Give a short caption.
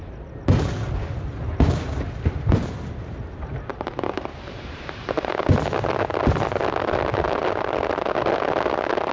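Aerial fireworks.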